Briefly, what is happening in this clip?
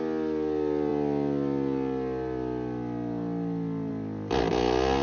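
Yamaha Jupiter single-cylinder four-stroke motorcycle engine with a Creampie CP2 RX racing exhaust, run on a roller dyno.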